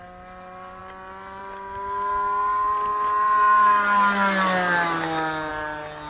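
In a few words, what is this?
model airplane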